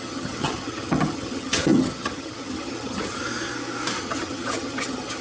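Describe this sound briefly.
A few knocks and thumps as a plastic oil jug and funnel are handled and set down.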